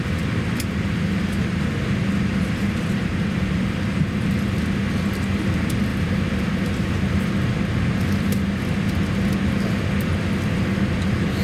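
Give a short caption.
Steady low hum of a Boeing 787-8's cabin ventilation while the airliner stands at the gate, with a few faint clicks.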